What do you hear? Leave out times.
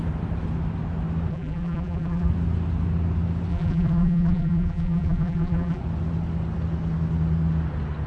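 Tow vehicle's engine running as it pulls an empty boat trailer up a launch ramp.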